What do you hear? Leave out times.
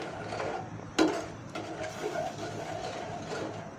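A steel spatula stirring and scraping thickening milk and sugar in a stainless-steel pan, under a faint steady background. A few light metal knocks on the pan come through.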